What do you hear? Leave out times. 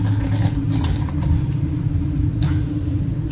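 Cat playing at a cardboard box and small toys on a tiled floor: scattered light scrapes and taps.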